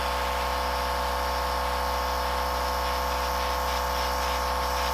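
Airbrush hissing steadily as it sprays the body colour onto a plastic model, over the steady hum of the air compressor feeding it.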